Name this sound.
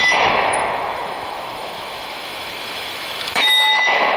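pistol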